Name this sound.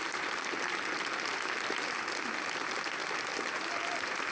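audience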